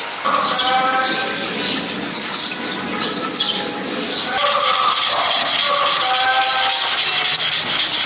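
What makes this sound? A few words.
hand saw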